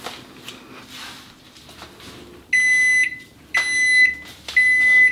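Kitchen timer on an over-the-range microwave beeping: about two and a half seconds in, three evenly spaced high beeps start, each about half a second long and a second apart. The beeps signal that the cooking time is up. Before them there are only a few faint clicks.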